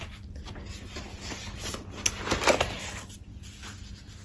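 Pages of a spiral-bound sketchbook being turned by hand: soft rustling and sliding of card pages, loudest about two to three seconds in.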